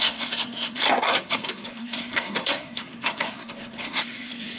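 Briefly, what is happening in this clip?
Gloved hand working an oxygen sensor in its threaded bung on the exhaust X-pipe.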